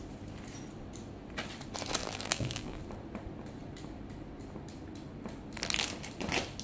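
Crinkling and rustling handling noise with sharp little clicks, in two short spells, about two seconds in and again near six seconds in.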